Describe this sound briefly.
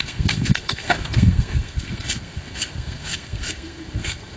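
Machete blade cutting and shaving a thin bamboo stick.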